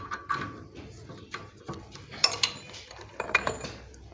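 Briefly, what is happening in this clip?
Clinks and knocks of metal being handled at a drill press as a drill bit is fitted in the chuck and a cast levelling-box part is set in the vise.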